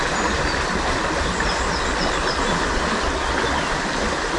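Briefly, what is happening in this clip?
A small, fast-running stream rushing steadily over stones.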